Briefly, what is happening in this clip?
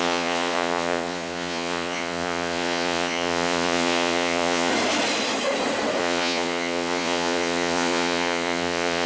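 Double-stack container cars of a freight train rolling past: a steady rumble of steel wheels on rail with clacking and short, high wheel squeals.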